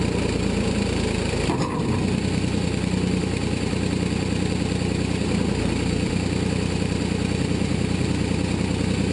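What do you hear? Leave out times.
A 1981 Ford 555 backhoe's engine running steadily at working throttle, heard from the operator's seat while the boom digs.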